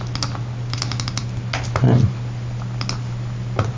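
Computer keyboard keystrokes and mouse clicks, scattered, with a quick run of keystrokes about a second in, over a low steady hum.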